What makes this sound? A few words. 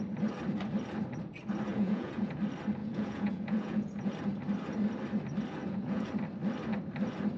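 starter motor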